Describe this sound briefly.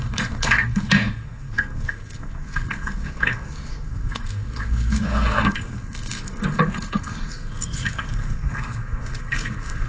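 Pomegranates being peeled and deseeded by hand with small knives over a metal basin.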